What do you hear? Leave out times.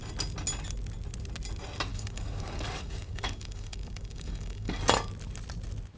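Wood-burning stove with its hob open: the fire inside gives a steady low roar and crackles, with clinks and sharp metal knocks from the stove's hob rings.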